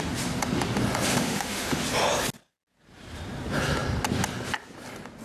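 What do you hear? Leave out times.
Footsteps on a hard floor with clothing rustle and camera handling noise.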